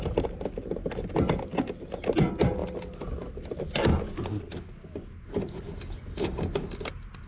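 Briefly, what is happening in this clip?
Irregular clicks, knocks and thunks of hand tools and wires being handled as the incoming power wires are disconnected from a SureSwitch in an HVAC unit's electrical compartment.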